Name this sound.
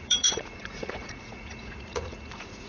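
eating noodles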